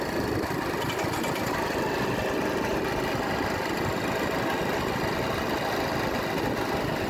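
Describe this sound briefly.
Motorcycle engine running steadily while riding along a road, with wind and road noise.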